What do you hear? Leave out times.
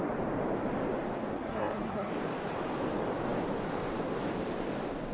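Sea waves breaking and washing up a sandy beach.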